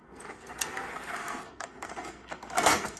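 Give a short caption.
Plastic toy pieces and packaging being handled: bursts of rustling and clattering with sharp clicks, coming in several separate spells with short pauses between.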